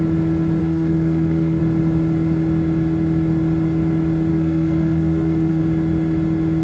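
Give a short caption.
Light aircraft's engine and propeller droning steadily in level flight, heard inside the cabin: an unchanging low hum with a strong higher overtone.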